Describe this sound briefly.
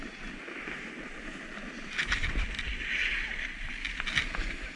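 Snowboard or ski edges sliding over groomed packed snow.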